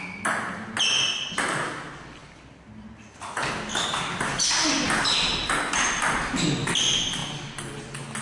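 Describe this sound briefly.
Table tennis ball being hit back and forth in a doubles rally: a string of sharp clicks as the ball strikes the bats and bounces on the table.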